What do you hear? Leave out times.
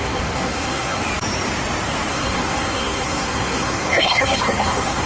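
Steady rush of a waterfall.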